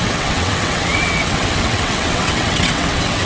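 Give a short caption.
Steady, even rush of a waterfall pouring over rocks.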